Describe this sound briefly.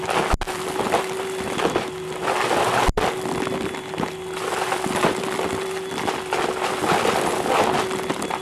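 Upright vacuum cleaner running with a steady hum as it sucks up coins, beads and sequins from carpet, the small hard debris rattling and crackling into the machine.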